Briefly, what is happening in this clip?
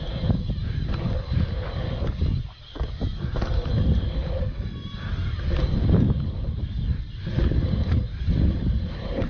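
BMX bike riding fast down a dirt trail: wind buffets the handlebar-mounted camera's microphone over the rumble of the tyres on packed dirt, rising and falling with the ride.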